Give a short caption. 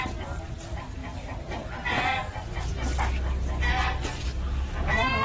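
Chickens clucking.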